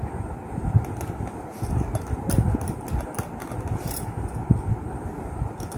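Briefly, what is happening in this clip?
Ballpoint pen writing on paper: faint scratching with scattered light ticks and taps as the words are written, over a steady low background noise.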